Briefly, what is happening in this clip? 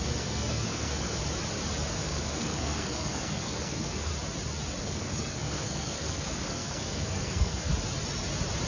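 Steady, even hiss of outdoor background noise.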